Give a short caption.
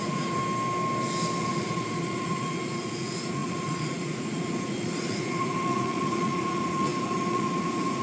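Automatic tunnel car wash running: water spraying and cloth curtains and brushes sweeping over a car, over the steady hum of the machinery. A thin, steady whine from the equipment comes and goes, with a few sharp knocks.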